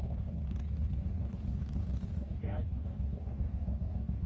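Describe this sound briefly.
Cruiser motorcycle engine running under way, heard from on the bike, its pitch rising and falling a few times as it pulls.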